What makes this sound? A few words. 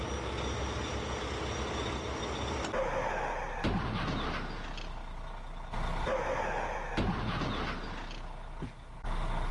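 truck engine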